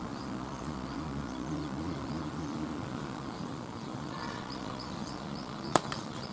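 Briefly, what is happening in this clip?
Cricket bat striking a leather ball: one sharp crack.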